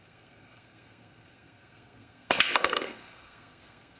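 A pool shot: the cue tip striking the cue ball and billiard balls clacking together, a quick run of sharp clicks about two and a half seconds in that rings off briefly.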